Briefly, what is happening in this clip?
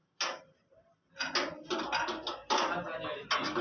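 Speech in short bursts, untranscribed.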